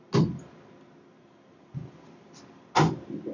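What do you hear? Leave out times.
About seven light taps and knocks, unevenly spaced.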